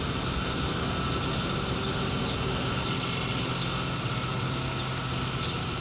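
A steady low mechanical hum under an even background noise.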